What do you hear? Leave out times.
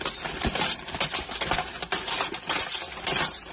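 Full-contact armoured combat: steel weapons striking plate armour.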